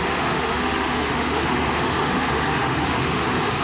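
Shantui crawler bulldozer's diesel engine running steadily under load as its blade pushes rock and dirt, a loud, even, low rumble.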